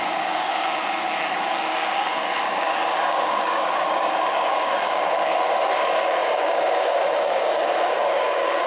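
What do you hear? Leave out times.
Electric RC scale AH-1 Cobra helicopter with a 2.5 m rotor spooling up on the ground.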